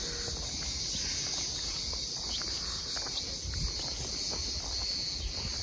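Steady high-pitched chorus of insects, with a few faint clicks scattered through it.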